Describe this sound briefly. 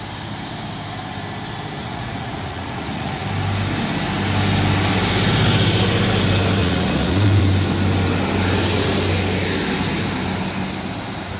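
Northern Class 150 Sprinter diesel multiple unit passing over the level crossing, its underfloor diesel engines running with wheel and rail noise.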